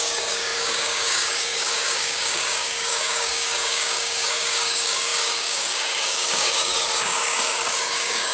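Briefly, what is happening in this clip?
Vacuum cleaner running with a steady rushing hiss and a steady whine, its nozzle rubbing over the plastic engine cover in a car engine bay.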